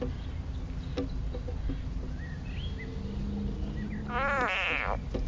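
Edible frog held in a grass snake's jaws giving one loud distress scream, a drawn-out cry of nearly a second that slides down in pitch, about four and a half seconds in.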